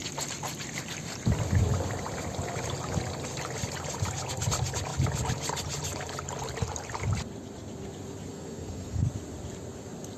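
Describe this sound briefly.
Water running from a hose and splashing in a plastic basin as a lamb head is scrubbed and rinsed by hand.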